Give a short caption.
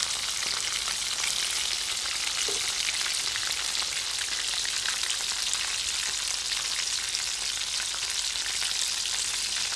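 Breaded fish fingers deep-frying in hot oil: a steady sizzle thick with fine crackling.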